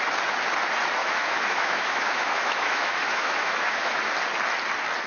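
Snooker audience applauding a successful escape from a snooker, the clapping dying away near the end.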